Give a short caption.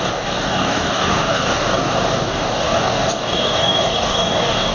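A John Deere tractor engine runs steadily while pulling a Redlands SBA 330 mini round baler as it gathers straw.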